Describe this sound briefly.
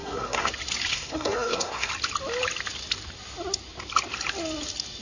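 German Shepherd puppy whimpering: a run of short whines that slide up and down in pitch, among splashes and drips of bathwater.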